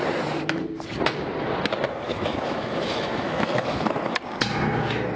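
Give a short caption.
Skateboard wheels rolling over a rough concrete skatepark surface in a continuous gritty rumble.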